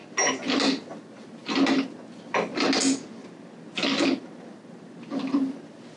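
Threaded metal pipe nipple of an alarm check valve's trim being screwed by hand into the valve body's port: a short rasp of metal on metal with each turn, about once a second, dying away about five and a half seconds in.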